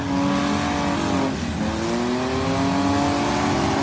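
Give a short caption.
Several six-cylinder demolition derby cars' engines revving up and down together as the cars drive and push in the arena, with sharp bangs here and there from cars hitting each other.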